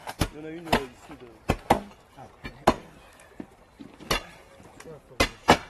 Court-St.-Étienne, Belgique - Scouting
One of the citizen acts of the scouts on this "green day", as they call it, was to repair a broken bridge in a small river called Ry d'Hez. This broken bridge was doing lot of problems, as in first obstructions in the river. On this morning, adult scouts try to break the concrete bridge, dating from the fifties. It's a very difficult work, as no machines can come in this isolate place. All work is done with crowbars. Scouts are courageous.
Court-St.-Étienne, Belgium, 16 April 2016, ~11:00